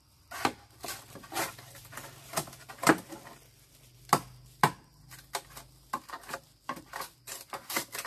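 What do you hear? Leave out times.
Irregular series of sharp blows of a hand tool striking wood.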